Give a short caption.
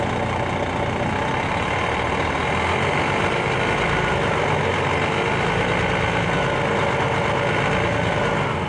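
2001 MCI D4000 coach's Detroit Diesel Series 60 inline-six turbodiesel, heard from inside the bus.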